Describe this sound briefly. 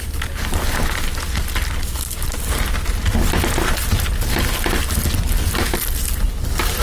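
Gym chalk blocks (Chalkness Monster and MagKing) being crumbled by hand in water with charcoal powder: wet crunching and crackling as the pieces break apart and are squeezed, with frequent sharp snaps.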